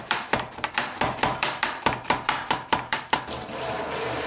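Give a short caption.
Chef's knife slicing an onion into thin strips on a cutting board: rapid, evenly spaced strokes, each blade knocking through onto the board.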